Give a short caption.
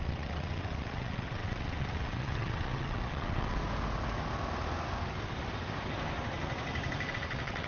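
Town street traffic: vehicle engines running and passing, with a steady low rumble.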